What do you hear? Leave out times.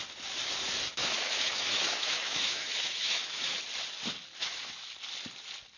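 Thin plastic bag crinkling and rustling as chicken thigh pieces are dropped into it and the bag is handled, in two long stretches with a quieter pause of small clicks between.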